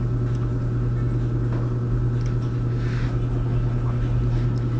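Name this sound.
cat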